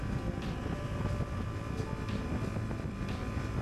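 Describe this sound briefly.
Honda Transalp's 755 cc parallel-twin engine running at a steady cruise of about 75 km/h, with a steady low rumble and wind rushing over the microphone.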